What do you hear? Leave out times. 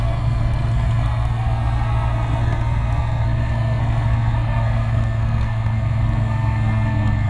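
Peugeot Citycom 300i scooter's single-cylinder engine running steadily at road speed, with wind rushing over the microphone.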